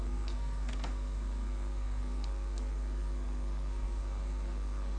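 Steady electrical mains hum on the recording, with a few faint clicks at irregular moments.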